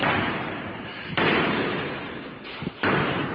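A run of about five loud, heavy bangs at uneven intervals, each ringing out with a long echoing decay. These are the unexplained banging noises being investigated in the house.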